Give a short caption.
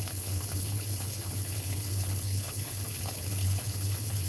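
Kenmore 80 Series direct-drive top-loading washing machine in its wash fill: water running steadily into the tub over a load of towels, with a steady low hum beneath.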